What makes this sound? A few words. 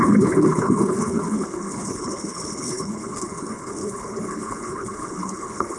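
scuba bubbles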